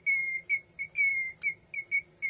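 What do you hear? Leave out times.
Cockatiels calling.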